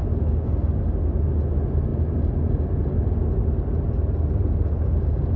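Steady low rumble of highway driving, road and engine noise heard from a moving vehicle running alongside a concrete mixer truck.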